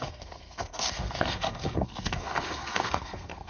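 Folded paper poster being unfolded and handled: irregular crisp rustling and crinkling of paper, thinning out toward the end.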